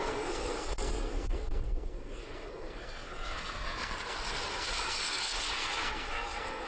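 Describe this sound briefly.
Turbine engine of a radio-controlled model jet, a steady jet whine that swells and fades as the plane makes several passes.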